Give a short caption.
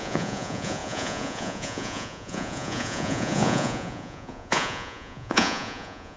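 Metal-framed chair scraping and knocking against the stage floor as a dancer moves with it, building to a peak.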